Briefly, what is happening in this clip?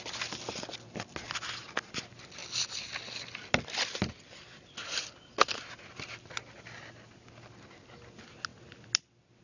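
Paper rustling and crinkling as the torn, scorched pages of a paperback workbook are handled and firecrackers are laid inside, with irregular taps and clicks.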